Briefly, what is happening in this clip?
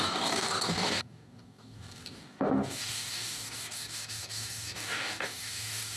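Scattered knocks, taps and clicks of wood and tools being handled on a workbench.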